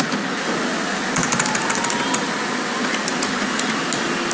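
Computer keyboard keys being typed in short runs of light clicks, with a quick flurry about one and a half seconds in, as a typo is deleted and the word retyped.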